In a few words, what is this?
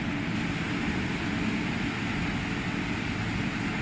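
car wash blower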